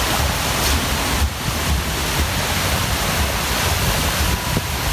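Strong wind buffeting the microphone: a steady rushing roar with a gusting low rumble.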